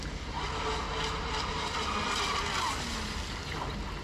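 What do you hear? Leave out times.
Joysway Bullet radio-controlled racing boat's electric motor whining, its pitch rising and falling as it runs across choppy water, over a steady low rumble of wind on the microphone.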